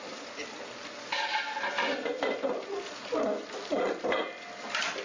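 Stainless-steel table-top wet grinder being handled: metal clinks, clatter and scraping, with a couple of sharp knocks near the end.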